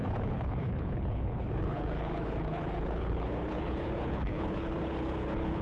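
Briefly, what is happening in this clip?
Go-kart motor running flat out, heard loud on the kart's onboard camera, its pitch repeatedly rising and falling as the throttle is lifted and reapplied through the corners.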